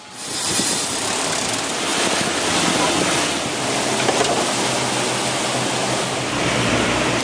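Wind buffeting the microphone and water rushing past a boat under way on open sea, with a low steady motor hum underneath from about halfway in. It rises in after a short quiet moment at the start.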